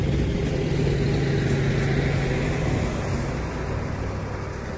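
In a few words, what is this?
train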